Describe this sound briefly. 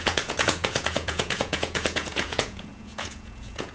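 A deck of tarot cards shuffled by hand.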